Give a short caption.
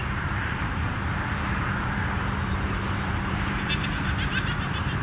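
Steady low hum with faint background voices.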